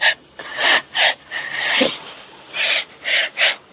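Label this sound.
child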